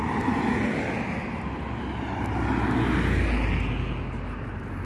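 Road traffic: a car passing close in the nearby lane, its tyre and engine noise swelling to a peak about three seconds in and then fading, over the steady hiss of more distant traffic.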